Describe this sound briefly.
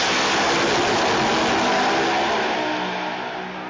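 Two Pro Mod drag cars' engines idling steadily at the starting line.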